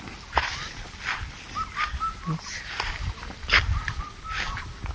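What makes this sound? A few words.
animal call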